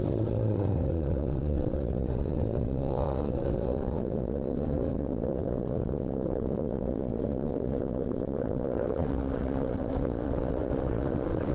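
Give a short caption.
Suzuki GSX-R 600 inline-four engine idling steadily.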